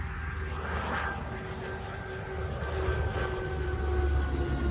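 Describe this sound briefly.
Military aircraft engines growing steadily louder as the aircraft approaches.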